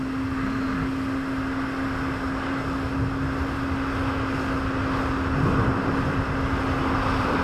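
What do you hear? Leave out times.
Jet ski engine running at a steady high pitch.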